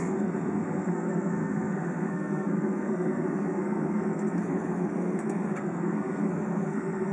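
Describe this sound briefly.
Cabin noise of a Boeing 757 taxiing in after landing: idling jet engines and cabin air give a steady low drone with a faint high whine.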